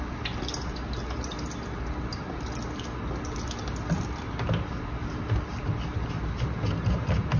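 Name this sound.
faucet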